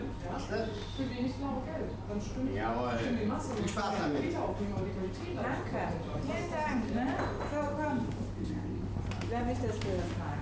cologne, ubierring, cafe bude - cologne, ubierring, caffe bar 02
gespräche und kaffeemaschine am nachmittag
soundmap nrw
project: social ambiences/ listen to the people - in & outdoor nearfield recordings
south, ubierring, caffe bar, 15 June 2008, ~12:00